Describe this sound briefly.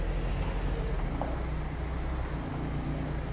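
A steady low mechanical rumble, with several sharp knocks or clicks scattered through it.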